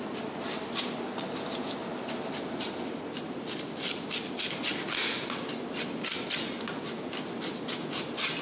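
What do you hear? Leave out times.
A blade scraping and peeling the scaly outer skin off a giant bluefin tuna: a run of crisp, rasping scrapes and crackles with a few sharper snaps.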